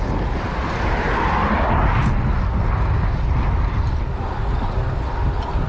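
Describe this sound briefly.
Wind rushing and buffeting over the camera microphone of a moving gravel bike, with tyre noise on tarmac.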